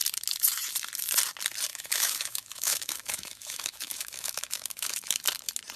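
Foil wrapper of a 2021 Panini Prizm baseball card pack being torn open and peeled back by hand: a dense, crackling crinkle of foil made of many quick snaps.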